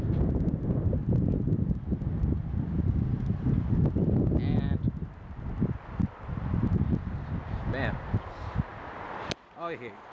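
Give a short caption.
Strong gusting wind buffeting the camera's microphone: a low, uneven rumble that swells and drops with each gust, in gusts of about 40 mph.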